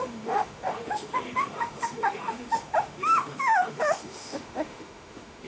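A 17-day-old Polish Lowland Sheepdog puppy whimpering in a string of short, high squeaks that rise and fall in pitch. They are loudest about two and a half to three and a half seconds in, then die down near the end.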